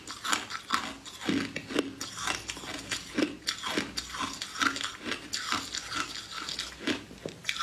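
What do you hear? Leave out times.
A block of ice being bitten and chewed.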